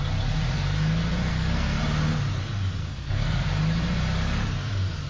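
2002 LB7 Duramax 6.6-litre V8 turbo-diesel revved twice with the pedal floored, the engine note climbing slowly and dropping back each time. It is missing and pretty laggy to rev: an injector misfire from corroded, dry-rotted injector harness wires.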